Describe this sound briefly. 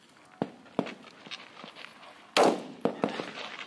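Rifles firing on a range: irregular single shots from several shooters on the firing line.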